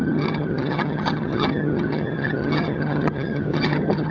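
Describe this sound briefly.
Wind noise and rattling on a kite-borne aerial camera.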